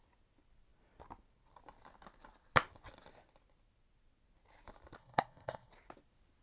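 Plastic Blu-ray case and its slipcover being handled: light rustling and crinkling with scattered clicks and taps, the sharpest click nearly two and a half seconds in and another burst of clicks about five seconds in.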